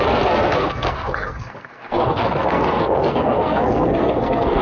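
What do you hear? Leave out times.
Mountain bike riding noise.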